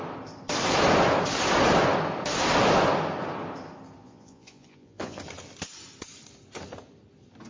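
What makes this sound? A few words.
pistol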